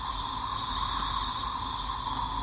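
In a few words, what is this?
hiss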